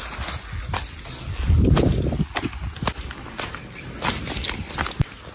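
Footsteps and scuffing on sandy ground with scattered clicks, loudest as a low rumbling scuffle about one and a half seconds in. Crickets chirp steadily in the background.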